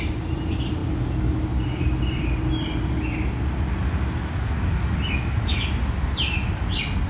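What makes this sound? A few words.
bird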